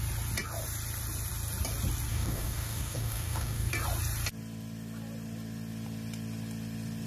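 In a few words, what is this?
frying food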